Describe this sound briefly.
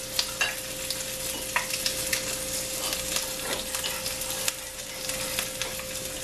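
Eggs sizzling in a cast-iron skillet on a wood cookstove, with a metal utensil scraping and clicking against the pan now and then.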